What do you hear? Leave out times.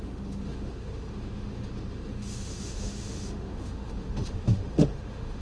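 A boat's outboard motor running steadily at low speed, an even low hum, with a hiss of water that comes and goes and a few sharp knocks.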